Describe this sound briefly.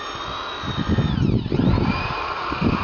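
Electric polisher running steadily with a high whine that wavers slightly in pitch, its foam pad buffing polish onto a boat hull.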